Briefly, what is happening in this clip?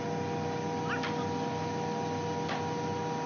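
A machine running steadily with a whine made of several fixed pitches over a noisy hum.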